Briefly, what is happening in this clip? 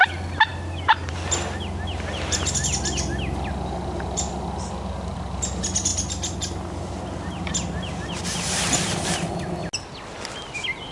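Turkey yelping.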